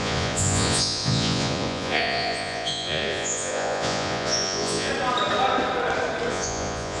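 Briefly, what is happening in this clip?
Futsal ball repeatedly kicked and bouncing on a wooden gym floor in an echoing hall, with many short high shoe squeaks and players calling out.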